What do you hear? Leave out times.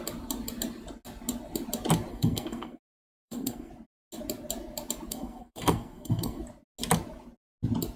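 Quick runs of clicks and taps from a computer keyboard and pointing device on a desk, with some dull low knocks among them. The sound cuts off abruptly to dead silence several times.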